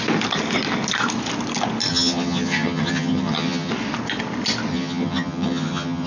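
A person chewing a mouthful of cheesy meatball close to the microphone, with irregular soft mouth clicks and a few light knocks, the sharpest click about four seconds in.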